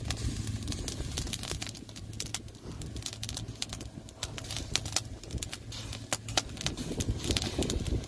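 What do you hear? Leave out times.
Wood fire crackling and popping: split logs burning in an open fire pit, with many sharp irregular snaps.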